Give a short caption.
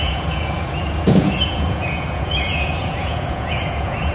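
Outdoor ambience of a wooded yard: a steady low rumble with a quick, repeating series of short high chirps.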